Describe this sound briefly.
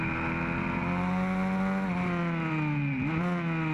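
YCF 125cc single-cylinder four-stroke pit bike engine heard onboard at racing pace, revving hard and loud. Its pitch climbs through each gear, drops sharply at every upshift, and sinks more slowly as the throttle is closed for corners, over and over.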